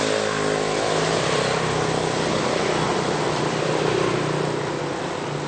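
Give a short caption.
Street traffic: about five or six vehicles pass one after another, each swelling up and fading away, over a steady low engine hum.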